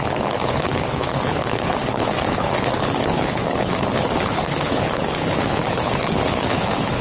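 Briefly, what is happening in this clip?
Steady rain falling.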